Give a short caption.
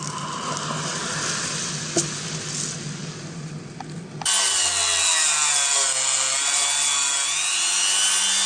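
Handheld rotary tool spinning a brass wire wheel against the die-cast metal body of a toy car, brushing off the remains of the old paint.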